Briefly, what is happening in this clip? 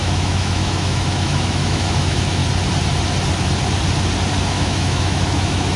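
Sand-dredging pump engine running steadily with a low hum, under the constant hiss and rush of a water jet spraying into wet sand.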